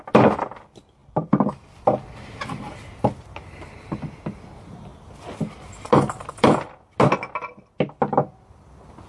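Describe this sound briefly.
Wooden baton striking the spine of a ROOT 2.0 bushcraft knife, driving the blade crosswise through a branch.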